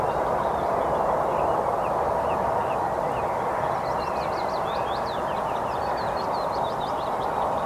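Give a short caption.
Small songbirds chirping in scattered bursts of short, high calls over a steady background hiss.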